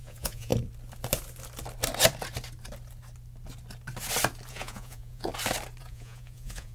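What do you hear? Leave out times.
Tearing and crinkling of packaging as a 2020 Bowman Sapphire Edition box of baseball cards is opened and its foil packs handled.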